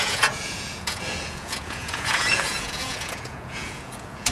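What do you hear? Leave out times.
Intermittent metallic clinks, scrapes and rattles of hand tools on exhaust pipe fittings as a new resonator pipe and its clamps are fitted to a 2006 Toyota Corolla's exhaust.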